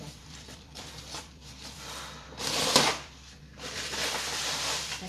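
A thin white bag rustling and crinkling as it is handled, with a loud crackle about two and a half seconds in and steadier crinkling after it.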